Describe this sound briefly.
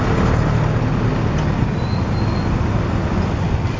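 Street traffic of motorcycles and motorized tricycles (motorcycles with sidecars), their small engines running in a steady low drone, with voices in the background.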